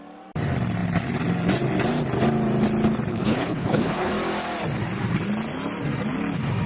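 Monster truck engine revving up and down again and again, loud and starting abruptly about half a second in, with several sharp knocks in the first few seconds.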